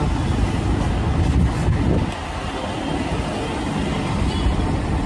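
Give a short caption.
Steady background noise with indistinct voices and passing road traffic, broken by low thumps as rolls of upholstery material are pulled and handled.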